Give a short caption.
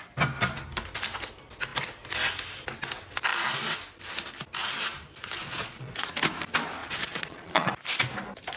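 Close-up handling sounds of cosmetics and packaging: plastic tubes, cases and containers clicking and tapping as they are picked up and dropped into bins, mixed with rustling of plastic and cardboard. A quick, irregular string of clicks and rustles with only short gaps.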